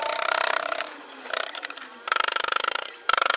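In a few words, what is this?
wood chisel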